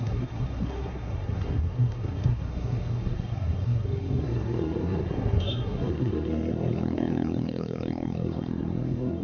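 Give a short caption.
Motorbike engine running steadily while riding along a road.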